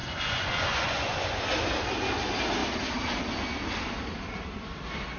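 Jet airliner taking off, its turbofan engines at takeoff power: a continuous jet rush with a faint high whine. It swells to its loudest one to three seconds in, falls in pitch as it passes, and eases off near the end.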